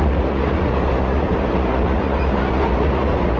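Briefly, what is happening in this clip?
Moving commuter train heard from inside the passenger carriage: a steady rumble and rattle of the running train, with a few faint clicks from the wheels and rails.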